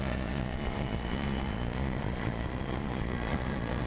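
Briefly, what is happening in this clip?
Heavy wind rush over a GoPro mounted on a sport motorcycle's fairing at high road speed, with the bike's engine running steadily underneath.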